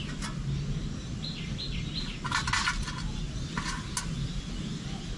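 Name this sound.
screwdriver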